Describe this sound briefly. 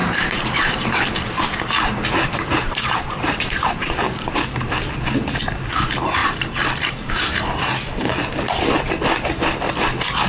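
Biting and chewing of a firm green spiral-shaped food, with many short crunches and wet mouth clicks in an irregular run.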